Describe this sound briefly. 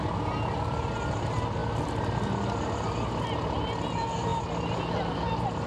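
Parade vehicles driving slowly past with engines running.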